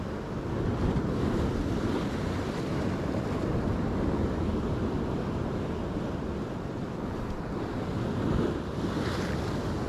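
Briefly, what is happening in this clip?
Sea surf breaking and washing over a rocky shore ledge, with wind buffeting the microphone.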